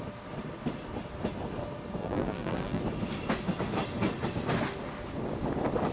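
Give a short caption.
A train's wheels rolling slowly over rail joints and pointwork, with a steady run of clicks and clatter and some wheel squeal.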